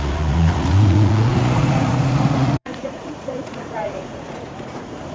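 A large SUV's engine accelerating close by as it pulls away, its pitch rising steadily. The sound cuts off suddenly about two and a half seconds in, leaving quieter crowd noise with faint voices.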